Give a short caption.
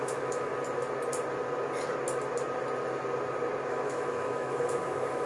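Steady hum and whine of an induction cooktop running under a pan, with a few light clicks and cloth rustles as a lid wrapped in a kitchen towel is set over the pan to seal it.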